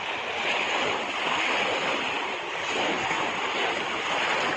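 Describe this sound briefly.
Steady sloshing and splashing of pond water as many people wade through it and plunge bamboo fish traps into the shallows.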